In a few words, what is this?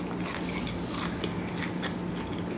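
chewing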